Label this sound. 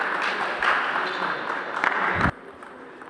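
applause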